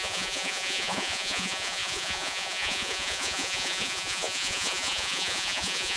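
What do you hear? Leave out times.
Steady trickle of water falling into a garden pond from its water feature.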